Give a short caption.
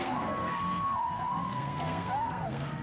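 Dirt-track hobby stock race car engines running.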